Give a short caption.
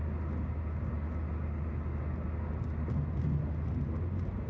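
Steady road noise inside a car's cabin at highway speed: a low drone from the engine and drivetrain under an even hiss of tyres on pavement.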